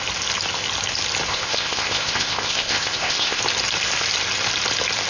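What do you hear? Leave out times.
Cornflour-coated chicken wings frying in hot oil in a wok.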